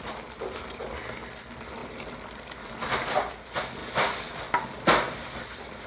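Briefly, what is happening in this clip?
A wooden spoon stirs pecans in a clay pot, scraping and knocking against the pot's sides at irregular moments, over a steady sizzle of the sugar syrup cooking for candied pecans.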